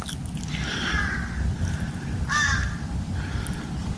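Crows cawing faintly, a few separate calls, the loudest about two seconds in, over a low steady rumble.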